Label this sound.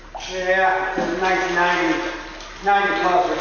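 water splashing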